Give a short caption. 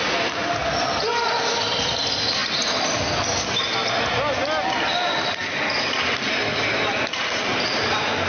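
Basketballs bouncing on a hardwood gym floor, with many short impacts over the chatter of players' voices in a large gymnasium.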